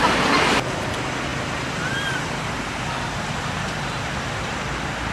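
Steady outdoor background hiss, like wind or distant traffic. A faint short chirp comes about two seconds in. A louder stretch with a few clicks cuts off near the first second.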